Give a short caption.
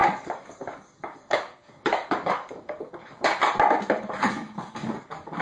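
A dog sniffing and scrabbling about on a hardwood floor: a run of irregular short snuffles and knocks.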